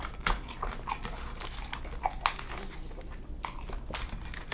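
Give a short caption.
Close-miked eating: steady chewing and mouth smacks, with many short clicks and scrapes of a metal fork working in an aluminium foil tray.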